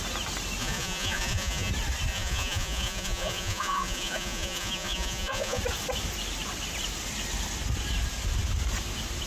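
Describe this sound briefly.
Backyard free-range chickens and turkeys calling.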